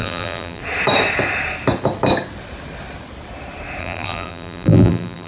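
Glass clinks and sharp clicks as a glass liquor bottle is handled and poured into a shot glass, with a duller knock near the end.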